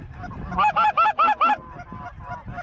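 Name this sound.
snow goose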